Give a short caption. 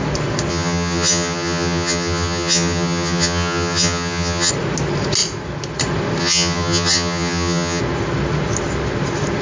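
Vosteed Mini Nightshade crossbar-lock folding knife being opened and closed repeatedly to work in freshly added lube: about ten sharp metallic clicks as the blade snaps against its new, stiffer lock springs.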